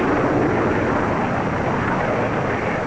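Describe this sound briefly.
F-100 Super Sabre jet fighter's engine noise as it fires a salvo of rockets.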